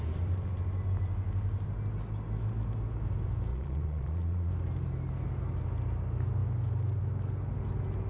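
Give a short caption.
Outdoor street noise: a steady low rumble of road traffic.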